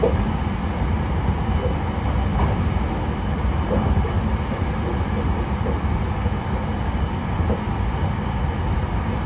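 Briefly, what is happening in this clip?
Hankyu 9000 series electric train, with Toshiba IGBT VVVF drive, running at speed as heard from on board: a steady rumble of wheels on rail with faint rail-joint clacks.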